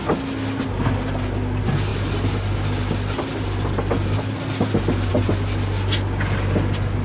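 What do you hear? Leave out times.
A cloth rag rubbing a dark stain into a wooden tabletop.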